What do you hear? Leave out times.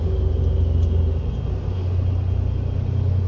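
Harbour ferry's diesel engines running with a deep, steady rumble.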